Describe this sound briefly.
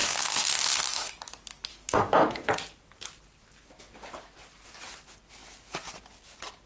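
Soap wrappers crinkling and tearing as bars of soap are unwrapped by hand.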